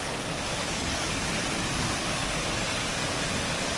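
Rushing water of the Roztoka stream pouring down the Mickiewicz Waterfalls cascades: a loud, steady rush.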